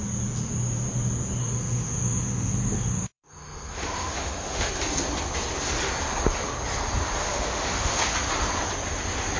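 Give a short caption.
SRC Yardley McLaren M23 slot car lapping a Carrera plastic track.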